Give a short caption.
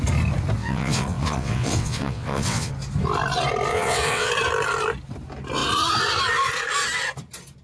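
F1 breeding gilts squealing.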